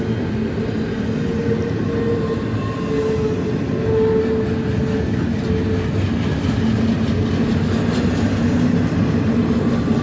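Double-stack intermodal freight cars rolling slowly past on a curve: the steady noise of steel wheels on rail, with a faint steady hum underneath that drops lower in pitch about halfway through.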